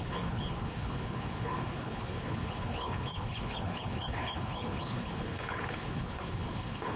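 Nuttall's woodpecker nestlings begging while being fed at the nest cavity: runs of rapid, high, arched calls, about four a second, a short run at the start and a longer one about three seconds in. A few faint clicks follow near six seconds.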